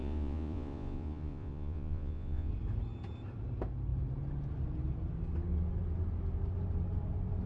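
Motorhome engine running steadily under load on a long uphill climb, heard from inside the cab with road noise; its pitch rises a little around the middle. A single sharp click about three and a half seconds in.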